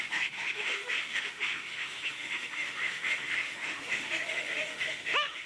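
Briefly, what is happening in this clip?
A large flock of domestic ducks quacking together, a dense, continuous chatter of many overlapping calls.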